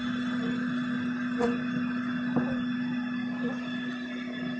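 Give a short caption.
Live bee-removal vacuum running with a steady whine as bees are sucked through its hose.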